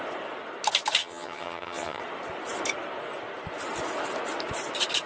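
Steady rushing of fast-flowing river water, with a few short sharp clicks about a second in and again near the end.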